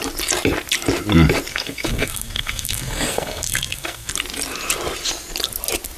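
Close-miked chewing of loaded tater tots: wet mouth clicks, smacks and soft crunches, loudest in the middle stretch.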